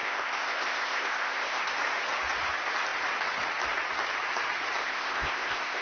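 Audience applauding steadily, with a few single claps standing out from the mass.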